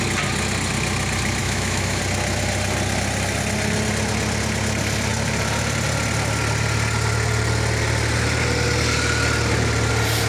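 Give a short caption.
Forklift engine running steadily at low revs.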